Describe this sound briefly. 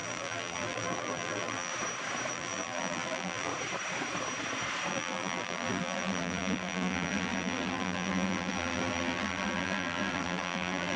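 Boeing Jetfoil 929's twin gas turbines running with a steady high-pitched whine over the rush of water from its waterjets, as the hull-borne ferry manoeuvres into its berth.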